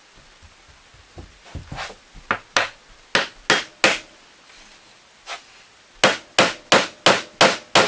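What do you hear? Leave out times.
Hammer tapping wooden blocks down onto glued dowels in a wooden gear: a few uneven taps.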